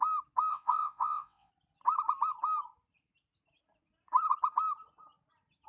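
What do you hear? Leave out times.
Zebra doves (perkutut) singing.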